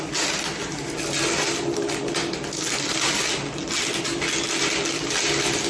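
Clear plastic bag being handled and pulled open, crinkling in irregular rustles, over a faint steady hum.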